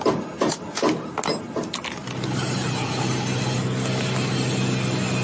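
A quick run of sharp metal strikes on a chisel driven into the case of an old Exide lead-acid battery to cut it open. About two seconds in, they give way to a steady low mechanical hum.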